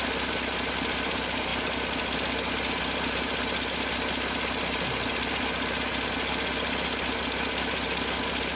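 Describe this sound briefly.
A 2019 Paccar MX-13 inline-six diesel engine idling steadily, running bare on an engine stand out of the truck.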